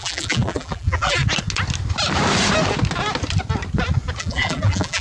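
Clicks and knocks of fishing line and a homemade pike float being handled aboard an inflatable boat, over a steady wind rumble on the microphone, with a brief hissing rush about two seconds in.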